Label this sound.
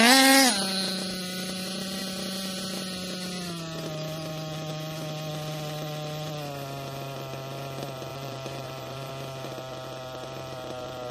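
nitro RC engine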